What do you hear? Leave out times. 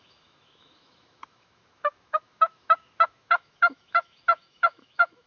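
A turkey's short, sharp yelping calls.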